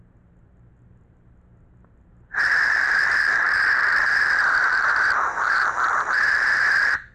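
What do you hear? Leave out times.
Compressed air blasting out through the bore of a Rattm 1.8 kW ISO20 ATC spindle from its de-duster air fitting.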